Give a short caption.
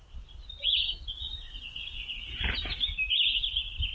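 Small songbirds chirping and twittering faintly in repeated bursts, over a low steady rumble, with a few soft thumps.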